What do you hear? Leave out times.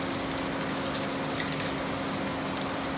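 Loud, steady din of fish-processing plant machinery running: a constant hum with a dense crackle over it as ground fish material pours through the chutes and hoppers.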